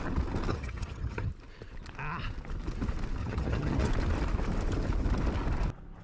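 Mountain bike descending a steep rocky downhill trail: tyres, chain and suspension clattering and rattling over stones and roots, with wind rushing over the microphone and a brief high squeal about two seconds in. The clatter cuts off abruptly near the end, leaving a quieter background.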